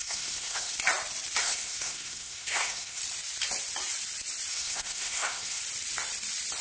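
Chopped small onions (shallots) sizzling as they sauté in hot oil in a metal kadai, stirred with a metal spoon that scrapes against the pan about once or twice a second.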